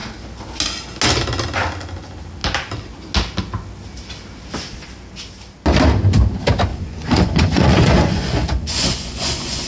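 Kitchen handling sounds: light clicks and knocks of things being moved about, then busier clatter as a refrigerator drawer is slid open and bagged food inside is handled. The loudest knock comes about seven and a half seconds in.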